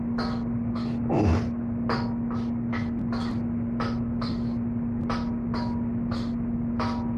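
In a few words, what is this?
kitchen utensils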